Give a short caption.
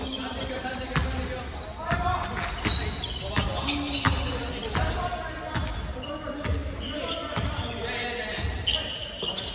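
Basketball game in a large gymnasium: a ball bouncing on the hardwood court with many sharp knocks, and players' voices calling out, all echoing in the hall.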